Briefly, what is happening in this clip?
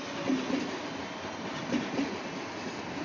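Red DB Class 425 regional electric multiple unit rolling past. Its wheels click over rail joints and points.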